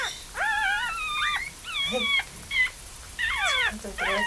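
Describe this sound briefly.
A litter of newborn Yorkshire terrier puppies squeaking and whining, several at once. The short, high cries rise and fall in pitch and keep coming one after another.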